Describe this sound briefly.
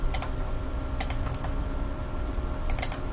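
Typing on a computer keyboard: scattered keystrokes and clicks.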